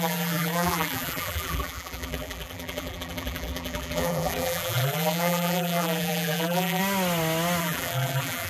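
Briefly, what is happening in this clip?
Ryobi 8-inch chainsaw revving up and cutting through a split log on a freshly sharpened chain, its pitch wavering as it works under load.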